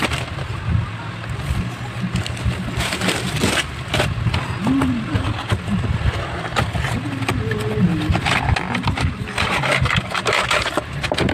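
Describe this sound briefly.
Packaging being handled: a cardboard box and a plastic bag rustling and crinkling as a hair-straightener comb is unwrapped.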